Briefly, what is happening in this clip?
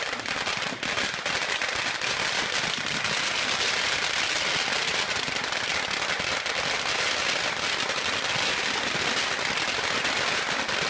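Long strings of red firecrackers going off, a dense, rapid, unbroken crackle of small bangs that keeps up without pause.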